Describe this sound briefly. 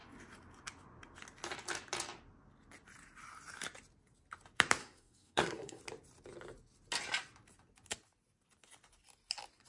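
Hands opening a Kinder Surprise egg: the plastic toy capsule being handled and opened, and the thin plastic toy bag being crinkled and torn. The sound is irregular crackles and sharp clicks.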